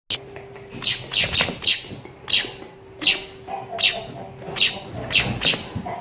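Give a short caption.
Weaver bird fledgling (burung manyar) chirping again and again, short sharp high calls that come singly or in quick runs of several.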